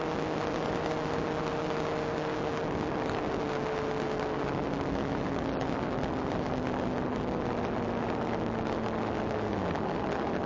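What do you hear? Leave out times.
Kawasaki Z750 inline-four engine and its aftermarket Ixil stainless conical silencer under way, with wind rush.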